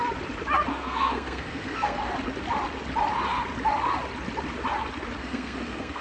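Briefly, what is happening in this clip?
Shallow stream trickling and running over debris, a steady wash of water.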